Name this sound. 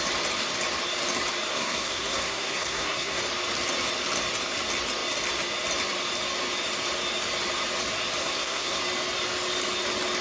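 hand mixer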